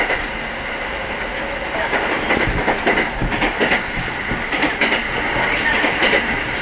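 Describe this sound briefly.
Moving train heard from inside the carriage: steady running noise with irregular clicks and clacks from the wheels on the track.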